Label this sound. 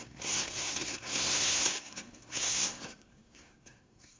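brushwood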